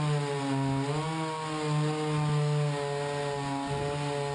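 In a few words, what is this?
chainsaw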